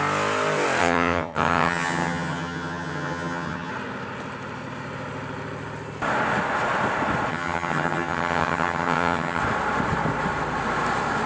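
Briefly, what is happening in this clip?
Dodge Charger V8 accelerating hard, the revs climbing and dropping back through several upshifts, with steadier stretches of engine and exhaust sound in between. The sound breaks off briefly a few times where one pass cuts to the next.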